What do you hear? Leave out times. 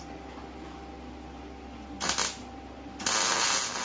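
Welding arc crackling on sheet steel.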